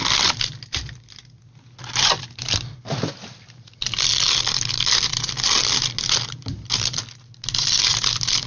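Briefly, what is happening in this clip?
Paper and foil packaging of a 2020 Bowman Draft baseball card box and its packs being torn open and crinkled by hand. It comes in about five bouts of tearing and rustling with brief pauses between them.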